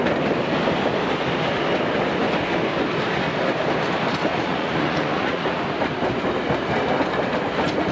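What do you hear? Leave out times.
A passing train.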